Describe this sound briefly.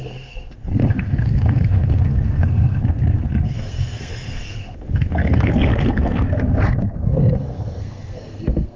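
Diver breathing through a scuba regulator underwater.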